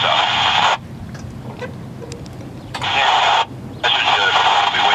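Railroad scanner radio hissing with open-squelch static, which cuts out for about two seconds a second in and again briefly later, leaving a quieter outdoor background with a low hum.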